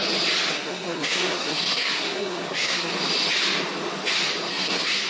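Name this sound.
machinery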